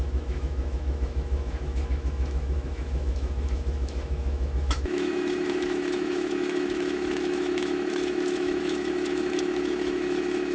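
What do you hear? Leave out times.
A steady low hum with a few sharp clicks.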